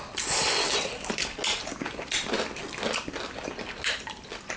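People chewing and biting into Korean fried chicken: a run of separate short crunches and mouth clicks.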